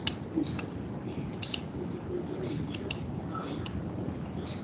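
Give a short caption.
Irregular sharp clicks of a computer mouse and keyboard, about a dozen scattered through, over a steady low background noise.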